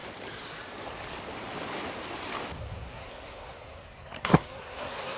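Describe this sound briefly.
Wind and sea water washing around a boat on open ocean.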